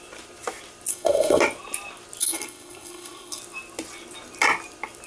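Mostly near silence, with a few faint, short clicks and taps of fingers scooping and pressing rice on a ceramic plate; the loudest is a brief soft knock about one and a half seconds in.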